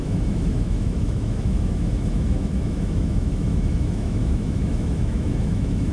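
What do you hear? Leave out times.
Steady low rumble of engine and airflow noise inside the cabin of a Boeing 737-300 airliner on approach to land, with a faint steady whine above it.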